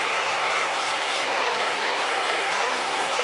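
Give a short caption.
Intermodal freight train of truck trailers on pocket wagons rolling past at speed: a steady loud rush of wheels on rail with a rattle of wheels over rail joints and faint wavering wheel squeal.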